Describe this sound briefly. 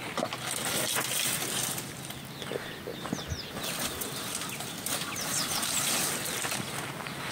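Wire-mesh fencing and dry brush being handled by hand.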